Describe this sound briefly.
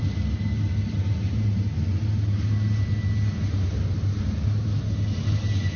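CSX intermodal double-stack train's well cars rolling past: a steady low rumble of steel wheels on rail. A thin high squeal comes and goes over it.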